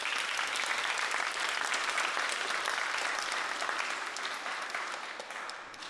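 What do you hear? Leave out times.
Audience applauding.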